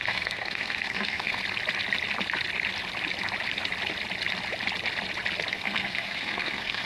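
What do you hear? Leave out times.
Water pouring from the open end of a white PVC pipe and splashing steadily into the canal water below.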